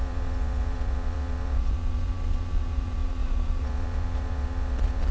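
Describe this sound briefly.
Steady electrical mains hum with a dense stack of buzzing overtones, unbroken throughout.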